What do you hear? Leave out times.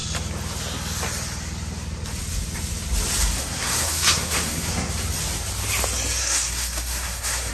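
A steady low mechanical hum, like a running motor, with scattered light clicks and rustles from handling and footsteps.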